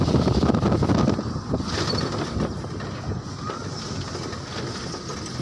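Wind buffeting the microphone over the rumble of a moving vehicle, with no steady tone; the buffeting eases about one and a half seconds in.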